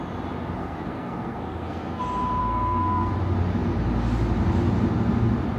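Steady low background rumble, like a running vehicle, that grows louder about one and a half seconds in. A single steady high beep sounds over it for about a second.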